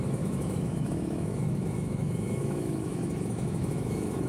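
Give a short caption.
Kawasaki Ninja 150RR's two-stroke single-cylinder engine running while riding in traffic, with the sound of surrounding cars and motorcycles.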